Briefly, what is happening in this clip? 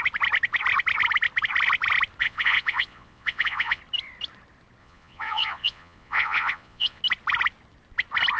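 Common quail calls played as a hunting lure.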